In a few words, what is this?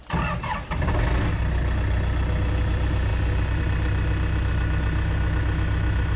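loader engine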